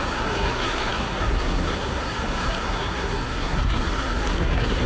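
Water lapping around a kayak, with wind rumbling on the microphone. Two splashes, about four and five seconds in, as a peregrine falcon flaps its wings in the water.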